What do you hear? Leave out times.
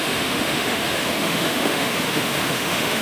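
Steady rush of a waterfall pouring down and splashing over rocks.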